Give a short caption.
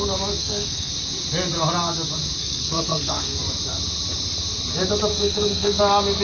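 Steady, high-pitched drone of insects such as cicadas or crickets in the surrounding trees, with people's voices over it for most of the time.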